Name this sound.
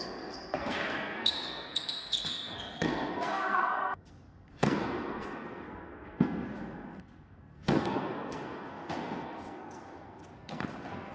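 tennis ball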